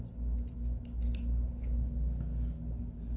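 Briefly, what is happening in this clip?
Small screwdriver driving the last tiny screws into a smartphone's casing: scattered light clicks and ticks of the driver tip and screws. A steady low hum runs underneath.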